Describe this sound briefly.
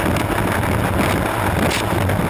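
Unlimited racing hydroplane's turbine engine running flat out, heard from an onboard camera as a loud, steady rush of noise, with wind buffeting the microphone and spray off the hull.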